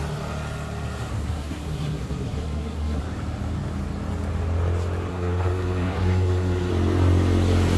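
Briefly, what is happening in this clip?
A motor vehicle engine running close by.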